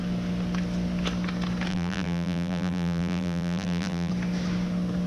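Steady machine hum, loud and unchanging, with a few sharp clicks from parts and paper being handled by gloved hands.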